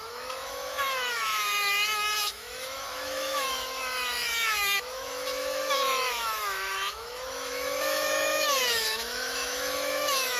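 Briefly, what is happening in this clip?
Electric angle grinder running against a hoof.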